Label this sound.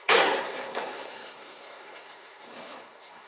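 baking pan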